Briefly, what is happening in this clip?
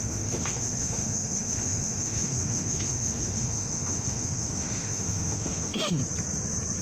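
Insects droning with a steady high-pitched buzz.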